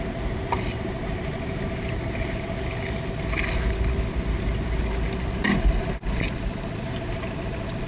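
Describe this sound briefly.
A low steady rumble with a faint hum.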